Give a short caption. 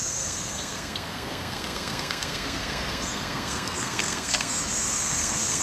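Summer insects in the trees buzzing in one steady, high-pitched drone.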